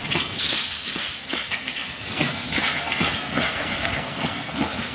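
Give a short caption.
Freight wagons of a WAG-9-hauled goods train rolling past close by, their steel wheels clattering continuously over rail joints and points.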